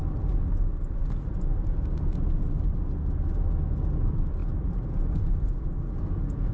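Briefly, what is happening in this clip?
A car driving, with steady engine and road rumble and a few light clicks and rattles.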